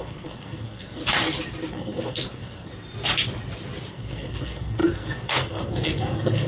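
Hand-cranked chips slicer cutting a raw potato into thin rounds: a few scattered, sharp wet clicks and taps at irregular intervals as the blade goes through and the slices drop.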